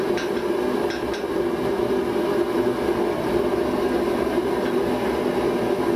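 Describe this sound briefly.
Steady roar of a street-stall burner under a kadai of hot frying oil, as batter-coated upma balls fry for upma bajji.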